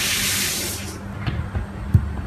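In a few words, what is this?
running water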